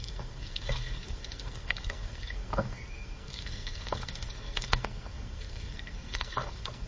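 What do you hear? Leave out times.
European starlings splashing as they bathe in a bird bath, water sloshing and spraying in repeated bursts of wing-flapping.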